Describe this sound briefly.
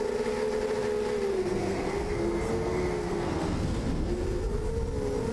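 FPV racing quadcopter's brushless motors and propellers whining as heard from the onboard camera.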